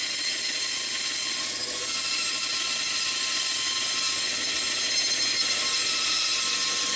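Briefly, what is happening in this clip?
Band saw running steadily with a constant whine, its blade cutting through a thick block of wood as it is fed by hand.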